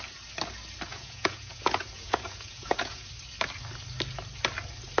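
Metal fork stirring chopped, vinegar-dressed fish and pork in a plastic tub, clicking sharply against the container about three times a second, irregularly.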